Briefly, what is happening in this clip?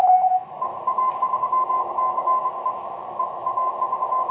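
Icom IC-7000 transceiver receiving the 20-metre CW band through its speaker.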